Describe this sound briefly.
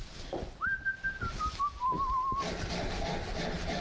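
A man whistling a tune: a single clear line that steps down in pitch and ends in a wavering trill.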